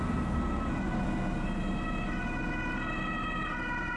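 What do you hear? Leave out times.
The 9.2-litre DAF PR183S3 six-cylinder diesel of a 2008 Solaris Urbino 12 city bus starting up, heard inside the passenger saloon.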